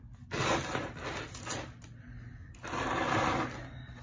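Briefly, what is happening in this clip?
A handful of necklaces with metal chains, glass and metal beads and leather cords clinking and rustling as they are handled and laid in a pile on a table. The sound comes in several short spells with quieter gaps between them.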